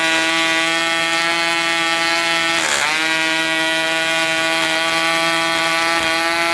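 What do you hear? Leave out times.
Taipan Tyro 1.9 cc model diesel engine running at high speed with a steady buzz.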